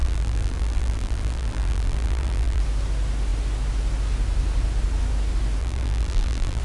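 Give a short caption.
Steady hiss of a recording's noise floor with a low hum underneath, unbroken through a pause in the narration.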